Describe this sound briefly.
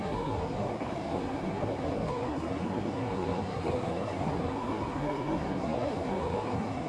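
Subway-station escalator running steadily, a continuous mechanical rumble from its moving steps and drive.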